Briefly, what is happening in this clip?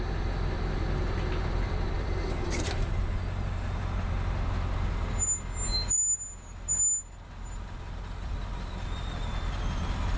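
Ford F550's 7.3-litre Powerstroke V8 turbo-diesel idling steadily, a low, even rumble.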